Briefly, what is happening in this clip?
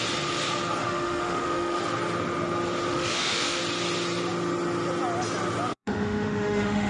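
Hydraulic metal-chip briquetting press running: a steady hum from its hydraulic pump and motor, the lowest tone dropping in and out several times as the press cycles.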